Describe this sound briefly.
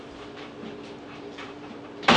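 Kitchen handling noises.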